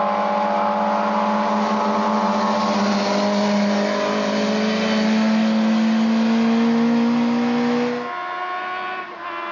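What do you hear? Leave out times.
1300 cc four-cylinder touring-car engines racing hard on a wet track, the first held at high revs and climbing slowly.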